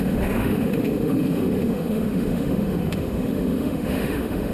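Steady low rumble of wind and water around a small open fishing boat, with no clear engine tone.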